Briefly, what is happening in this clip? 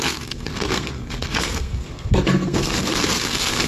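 Plastic stretch wrap crinkling and crackling as it is slit with a utility knife and pulled apart by hand.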